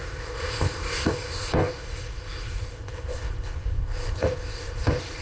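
Kitchen sponge scrubbing the inside of a cooking pot in soapy water, a steady rubbing with a few short knocks of the pot, the loudest about one and a half seconds in.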